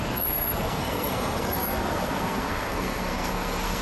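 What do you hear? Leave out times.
City street traffic.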